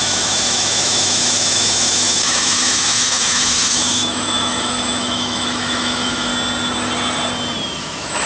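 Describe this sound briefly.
Robot-mounted milling spindle machining a steel plate.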